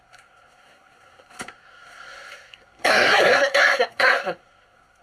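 A woman coughing three times in quick succession, about two and a half seconds in, after a short intake of breath.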